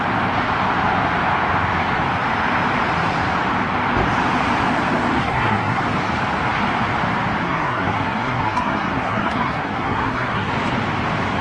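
Steady road traffic noise from passing cars, an even hiss of tyres and engines with no single engine or rev standing out.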